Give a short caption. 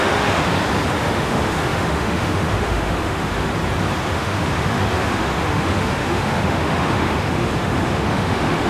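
Sea waves washing onto the shore.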